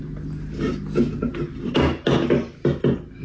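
Fork and spoon clinking and scraping against a plate while eating: a couple of light clicks at the start, then a quick run of louder clinks in the last second and a half.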